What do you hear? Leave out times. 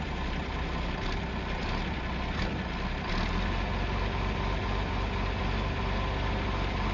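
Farm tractor engine running steadily.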